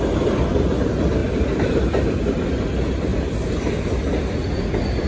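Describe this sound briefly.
R62A subway train pulling into an elevated station and braking to a stop, its wheels and motors rumbling on the steel structure.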